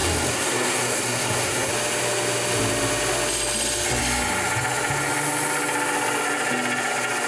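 Narrow belt sander running, with a steel double-bit axe head pressed against the belt to grind its cutting edge: a steady rasping grind that turns harsher about three and a half seconds in as the steel bites and throws sparks.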